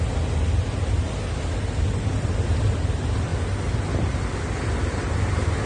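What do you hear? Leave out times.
Ferry under way: a steady low rumble with the rushing of the churning wake.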